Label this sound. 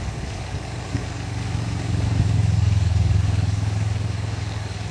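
vehicle engine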